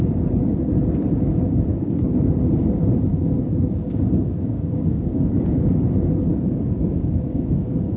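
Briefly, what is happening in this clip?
Steady low roar of a Boeing airliner's cabin during descent: jet engine and airflow noise heard from a window seat, with a faint steady hum running through it.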